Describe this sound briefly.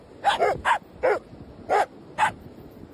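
A dog barking in quick runs of sharp, high yaps, with short pauses between the runs.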